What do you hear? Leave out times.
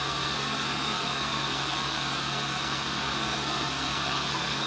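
Tool and cutter grinder running steadily, its motor and abrasive wheel giving an even hum with a thin high whine.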